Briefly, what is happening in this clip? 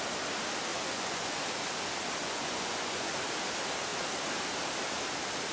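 River water rushing steadily, a constant even roar of fast-flowing current.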